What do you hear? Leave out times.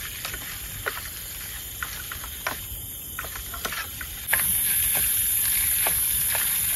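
Light clicks and scrapes of a spatula stirring noodles in a cooking pan.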